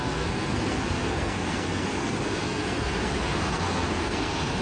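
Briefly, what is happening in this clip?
Ocean surf washing onto a beach: a steady rush of wave noise with no separate breaks standing out.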